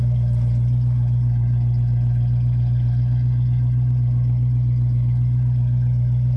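A 1968 Ford Mustang California Special's 302 V8 with a four-barrel carburettor idling steadily through Flowmaster mufflers, heard at the tailpipes.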